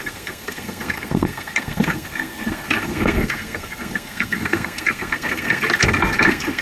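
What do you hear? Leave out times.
Muffled, irregular clicking, tapping and occasional knocks heard underwater through a camera housing: crabs inside a trap shifting and scraping against the wire mesh and bait cage.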